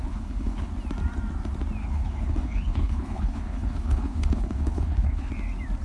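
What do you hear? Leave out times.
Bicycle rolling over a brick cobblestone street: a dense, irregular clatter of knocks and rattles from the wheels jolting over the pavers, over a steady low rumble.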